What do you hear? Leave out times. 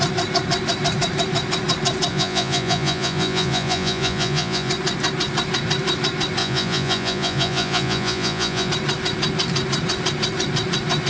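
Borghi brush tufting machine running. It hums steadily.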